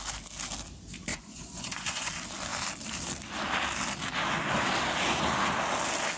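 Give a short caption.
Dry crushed concrete grit and dust crunching and rustling as bare hands dig into the pile, scoop it up and let it pour back down. It comes in repeated handfuls with short breaks between them.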